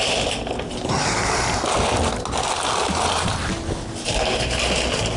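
Tallow-soaked butcher paper wrapped around smoked briskets crinkling and rustling as the briskets are handled and pulled off the smoker racks, in several bursts.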